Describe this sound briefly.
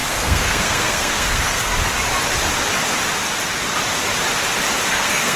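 Heavy tropical downpour driven by strong gusting wind: a loud, steady rush of rain.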